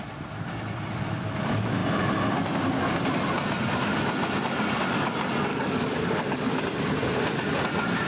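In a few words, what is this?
train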